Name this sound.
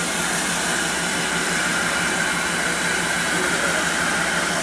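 steam locomotive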